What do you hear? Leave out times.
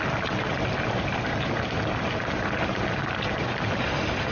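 Oden broth simmering in a pot on a tabletop burner: a steady patter of small bubbles popping and crackling.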